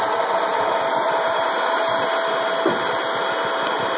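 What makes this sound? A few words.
3D printer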